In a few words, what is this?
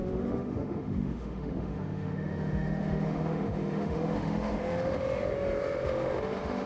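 motorcycle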